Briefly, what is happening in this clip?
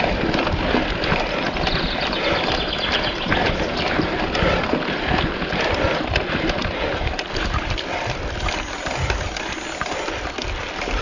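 Mountain bike ridden along a trail: steady tyre and rolling noise with frequent clicks and rattles from the bike over rough ground.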